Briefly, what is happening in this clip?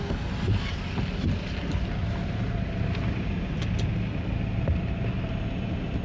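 Low steady rumble of a car's engine and tyres heard inside the cabin as it creeps forward.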